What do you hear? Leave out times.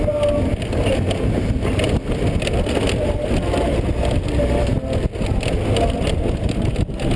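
Honda GoldWing GL1500 flat-six running steadily on the move over a gravel track, mixed with wind buffeting on the helmet-mounted camera.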